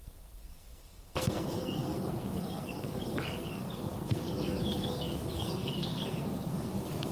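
A football kicked on grass: a sharp thud near the start and another about halfway through, over outdoor ambience with birds chirping.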